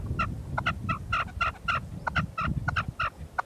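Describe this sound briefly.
Red-legged partridge calling.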